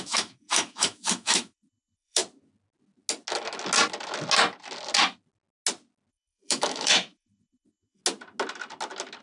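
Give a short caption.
Small magnetic balls clicking sharply as they snap onto a model built of magnetic balls, in quick runs of clicks.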